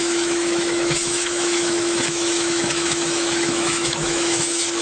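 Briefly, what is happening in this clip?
Vacuum cleaner running steadily with a constant motor whine as its hose sucks up the floor under a stove.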